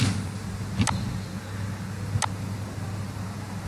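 Three faint, sharp clicks spread over about two seconds, over near silence: computer mouse button clicks.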